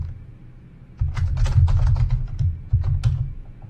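Typing on a computer keyboard: a quick run of key clicks starting about a second in and lasting about two seconds, with a low thud under the keystrokes.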